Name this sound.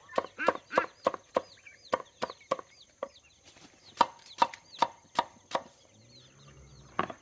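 chopping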